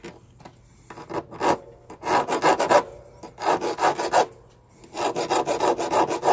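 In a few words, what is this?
file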